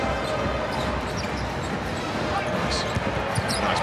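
Game sound from a basketball court: a basketball is dribbled on the hardwood in short repeated thuds. A steady arena crowd murmur runs underneath, with a few short high squeaks near the end.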